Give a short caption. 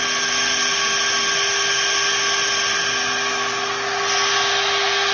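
DMC2 desktop CNC mill's spindle running with a steady high whine while a pointed engraving tool engraves lettering into 6061-T6 aluminum, dry, without coolant.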